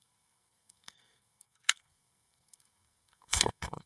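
Computer mouse and keyboard clicks: a faint click about a second in, a single sharp click just before two seconds, then a quick run of louder keystrokes near the end as a number is typed in.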